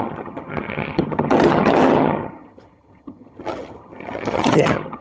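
Plastic front bumper cover of a BMW Z3 being pulled free of the car's front end: scraping and knocking of plastic against the body, loudest for about a second near the start, with a second scrape and knock near the end.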